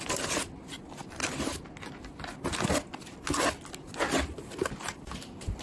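Cling-wrapped plastic takeaway containers rustling and crinkling as they are lifted out of a cardboard box one after another, with a few sharp clacks as they are set down on a glass table, and the cardboard box being handled.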